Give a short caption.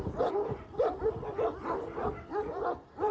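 Kangal shepherd dogs barking at each other through a chain-link fence.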